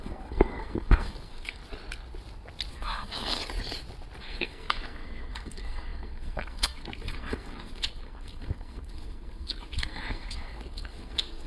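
Close-miked biting and chewing of braised chicken heads, with many sharp, irregular mouth clicks.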